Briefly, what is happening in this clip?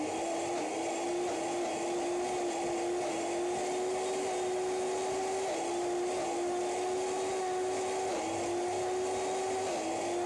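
1500 W high-speed blender motor running at full speed on its nuts setting, loud and steady. Its pitch dips briefly several times as the tamper pushes the thick frozen banana and blueberry mix down onto the blades.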